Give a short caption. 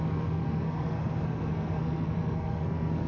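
Steady cabin drone of a Bombardier Q400's Pratt & Whitney PW150A turboprop engines and six-blade propellers, heard through the fuselage as a loud, even hum with a constant low tone, with the aircraft on final approach low over the airfield.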